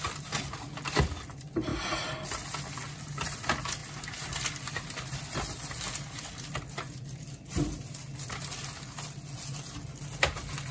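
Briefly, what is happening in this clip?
Plastic cling film being peeled off a meat tray and crumpled by hands in disposable plastic gloves.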